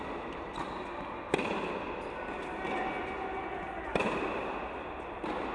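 Tennis ball struck by racket strings in a rally, two sharp pops about two and a half seconds apart, echoing in an indoor hall, with fainter knocks between.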